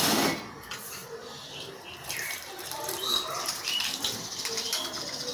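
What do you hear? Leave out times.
Hands washing fish pieces in a metal bowl of water.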